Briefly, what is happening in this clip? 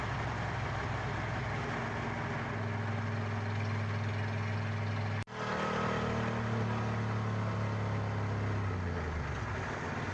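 1967 Dodge Coronet's straight-piped 318 V8 running at cruise, heard from inside the cabin: a loud, steady, deep exhaust note.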